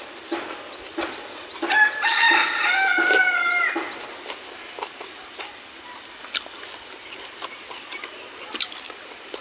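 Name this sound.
rooster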